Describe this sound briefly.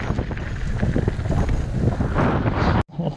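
Wind buffeting the microphone over the rumble and rattle of mountain-bike tyres on a dirt singletrack during a fast descent.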